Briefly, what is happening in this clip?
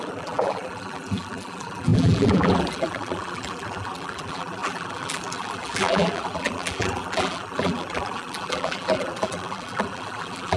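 Water running from a garden hose into a plastic utility sink while a boiled skull is picked and scraped clean by hand and knife, with scattered clicks and knocks of bone.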